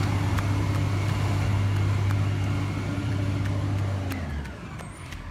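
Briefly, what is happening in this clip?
Garbage truck engine running at a steady low idle.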